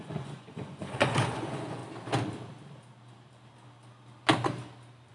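Wire dish racks of a tabletop dishwasher being handled: four sharp metal clanks with short rattles as the racks shift and knock against the tub.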